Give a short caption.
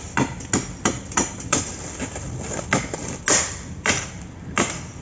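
Bamboo being chopped with a blade.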